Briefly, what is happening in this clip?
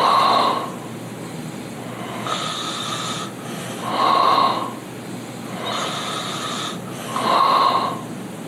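A sleeping man snoring through his open mouth.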